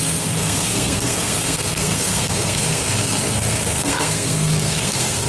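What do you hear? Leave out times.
Boiled potato pieces frying in oil in a non-stick kadhai: a steady sizzle while they are stirred and turned with a metal slotted spoon.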